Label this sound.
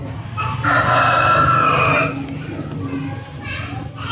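rooster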